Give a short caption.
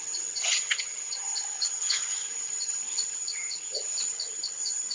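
Forest insect chorus.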